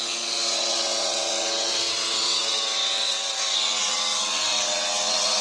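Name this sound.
angle grinder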